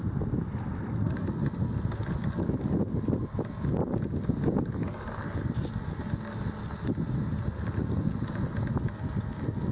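Gusty wind buffeting the microphone over the steady noise of a small boat's outboard motor running at trolling speed on choppy water. A higher hiss comes and goes.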